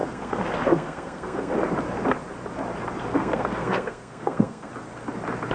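Rustling and crinkling of a bag and paper being rummaged through and handled, with scattered small knocks.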